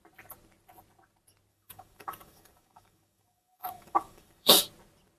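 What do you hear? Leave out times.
Baby monkey's short squeaks and chirps among scuffling handling noises.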